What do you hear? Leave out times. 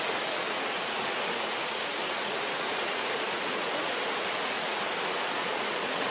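The Eisbach river's standing wave: fast whitewater rushing over the step in a loud, steady, unbroken wash of noise.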